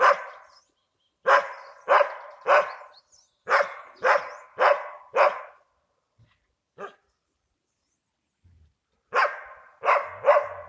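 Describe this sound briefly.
Dogs barking in quick bursts of three to five barks.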